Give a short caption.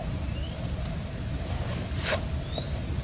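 Outdoor ambience: a steady low rumble with a few short, rising bird chirps.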